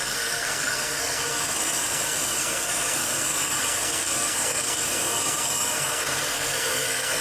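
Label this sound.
tap water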